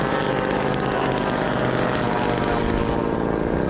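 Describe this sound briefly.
Radio-control model airplane engine running loud and steady.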